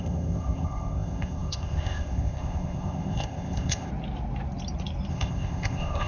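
Close mouth sounds of chewing a spoonful of soft KFC Famous Bowl food, with small wet clicks and smacks, over a steady low hum inside a car. A faint high beep repeats about once a second.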